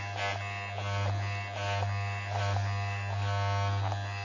Hair Clippers / Hair-cut with Clippers. In hand and in use.